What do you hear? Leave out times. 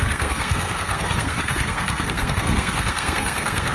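Single-cylinder diesel engine of a homemade rice harvester built from a two-wheel hand tiller, running steadily as the machine works its way through the rice crop.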